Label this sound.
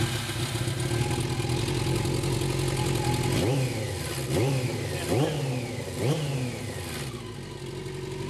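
motorcycle engine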